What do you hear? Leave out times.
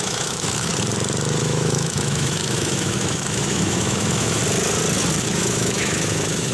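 Several racing garden tractors' small engines running together, a steady overlapping engine drone.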